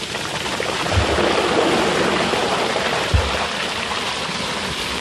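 Water gushing steadily out of a tipped plastic drum into a tank, carrying a mass of stinging catfish (shing) fry with it. Two short low thumps come through the pour.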